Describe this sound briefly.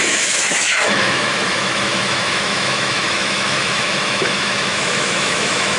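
Steam hissing steadily from Durango & Silverton K-28 steam locomotive No. 473 at rest while its firebox is cleaned out into the ash pit, swelling louder a few times, with a few short metal clanks.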